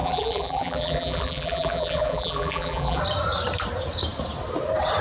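Birds chirping over and over in short high notes, with several short, steady, lower calls among them.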